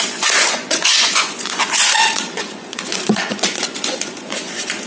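Latex modelling balloon rubbing and squeaking under the fingers as bubbles are twisted into it: a run of short, irregular scrapes with a brief squeak about two seconds in.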